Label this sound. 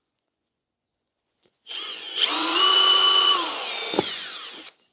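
cordless drill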